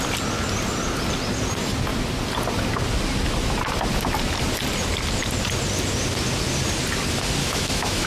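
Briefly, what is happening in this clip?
Woodland ambience: birds chirping now and then over a steady outdoor hiss.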